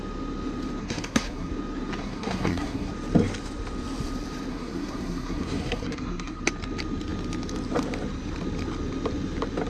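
Steady low rush of a portable gas camp stove burning under a kettle near the boil, with a few light clicks and taps as paper cups and instant-coffee sticks are handled.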